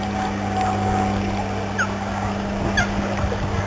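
A steady low hum, with short, sharp falling chirps about once a second in the second half, the loudest sounds, like a bird calling.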